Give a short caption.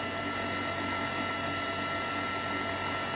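Steady interior noise of an MH-53E Sea Dragon helicopter in flight: a loud drone with several steady high whining tones from its three turboshaft engines and drive train.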